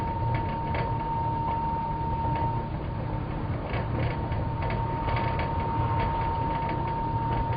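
Yama glass siphon coffee maker on an electric burner during the steep: faint, irregular little clicks and pops as steam bubbles up from the lower carafe into the coffee in the top bowl. A steady, thin high-pitched whine sounds beneath it.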